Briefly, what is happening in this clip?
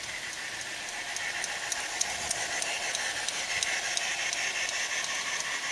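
Large-scale model train rolling along its track over a steady hiss.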